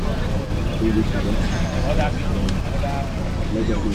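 Open-air football pitch sound: distant calls from players heard over a steady low hum and rumble, with a few faint knocks.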